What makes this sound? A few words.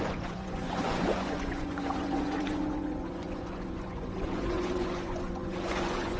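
boat wake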